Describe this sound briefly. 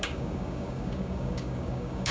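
Ball-peen hammer striking a glowing steel end in scattered blows, some single and some in quick pairs or threes.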